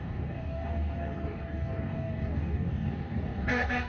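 A fire truck's air horn gives one short, loud blast near the end, over the low steady rumble of a tiller ladder fire truck's engine passing at slow speed.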